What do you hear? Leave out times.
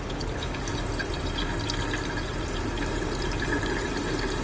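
Toilet bowl cleaner squeezed from a bottle into a rusty metal fuel tank, trickling and dripping faintly.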